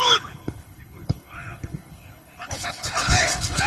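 High-pitched children's voices calling out on a football pitch, with two sharp thuds of a football being kicked in between.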